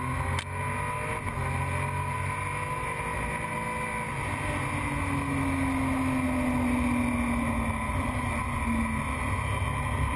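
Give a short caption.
Racing motorcycle engine running hard on track, its revs climbing and falling again and again with throttle and gear changes through the corners, over a steady rush of wind noise.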